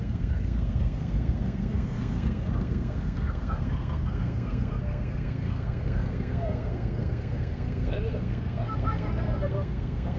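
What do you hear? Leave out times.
Audi A6 Avant's engine running at low speed and idling, a steady low rumble, with people chattering in the background.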